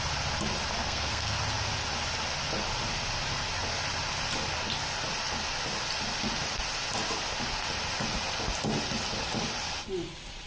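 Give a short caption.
Cabbage pakodas deep-frying in hot oil in a kadai: a steady sizzle, with a few light metal clicks as a wire spider strainer moves through them.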